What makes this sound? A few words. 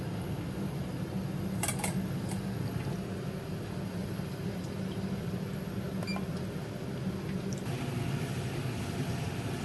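deep frying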